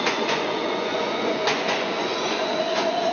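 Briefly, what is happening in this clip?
R160 New York subway train accelerating out of a station, its traction motors whining and slowly rising in pitch. Wheels clack over rail joints as the cars roll past.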